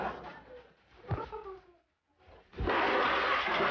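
A thump, then a short cat cry falling in pitch about one and a half seconds in. After a brief gap, a steady noisy hiss sets in with another thump.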